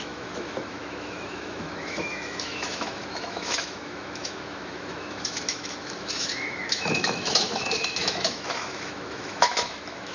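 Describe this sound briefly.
Clear plastic wrapping crinkling and rustling as packed grill parts are handled.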